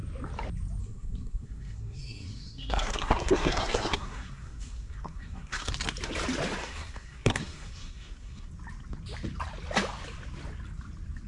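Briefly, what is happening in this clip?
Kayak paddle strokes in calm water: irregular splashes as the blade dips and water trickling off it.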